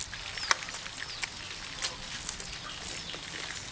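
Irregular sharp crunches as a cooked spider is bitten and chewed, with birds chirping in the background.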